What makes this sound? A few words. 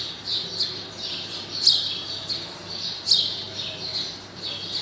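bird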